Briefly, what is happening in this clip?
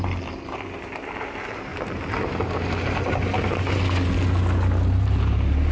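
Opel 1.7 CDTI four-cylinder turbodiesel (A17DTJ/A17DTR) idling steadily, heard from the open engine bay, with scattered clicks and rustles over it.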